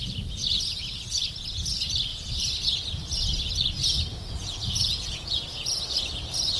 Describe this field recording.
On the center of the small village called Duesme, this is the rural ambiance of a Burgundy small village. In first, the milking parlor with cows, rain is coming (a little storm), sparrows stop singing a little time, but not long !